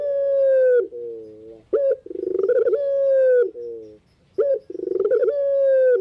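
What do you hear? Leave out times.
Caged ringneck dove (puter), a pelung-style singer, cooing over and over.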